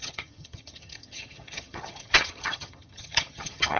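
Pages of a hardcover picture book being turned and handled: paper rustling in short sharp flicks, loudest about two and a half seconds in.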